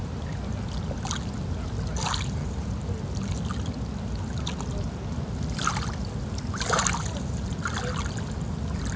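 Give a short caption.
Shallow water lapping and trickling over a pebble bed.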